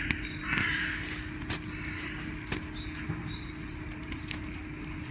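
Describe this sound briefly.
Crow cawing: two harsh caws close together.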